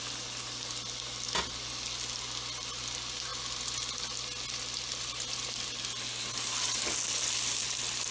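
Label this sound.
frying food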